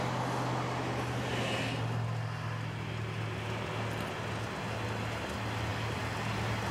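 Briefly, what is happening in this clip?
Flatcars of a Norfolk Southern rail train, loaded with lengths of rail, rolling past: a steady rumble of wheels on the track with a constant low hum underneath.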